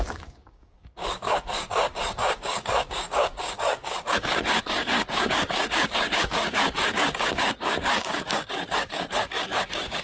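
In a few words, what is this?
bow saw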